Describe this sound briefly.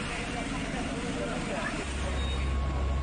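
On-scene sound of a large building fire.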